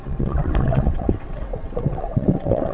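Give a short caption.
Underwater ambience heard through an action camera's waterproof housing: a low rumble of moving water with gurgles and many sharp clicks.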